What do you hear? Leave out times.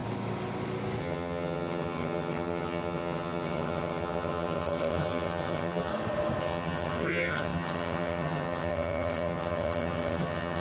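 Sur-Ron electric dirt bike riding on wet pavement: its motor whines.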